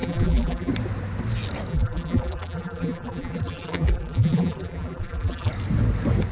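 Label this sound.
canoe paddle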